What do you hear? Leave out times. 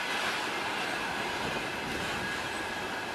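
Wagons of a railway work train rolling past on the track: a steady rumble and rush of steel wheels on rails.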